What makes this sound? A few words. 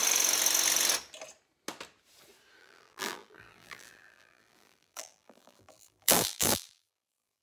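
power drill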